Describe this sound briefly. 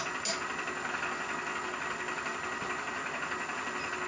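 Milling machine running with a steady hum and a faint high whine.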